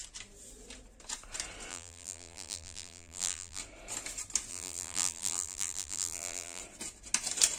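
Hot sugar syrup in a stainless steel pot crackling with fine, irregular ticks as soda powder is shaken in from a paper sachet. The crackle grows denser and louder about seven seconds in.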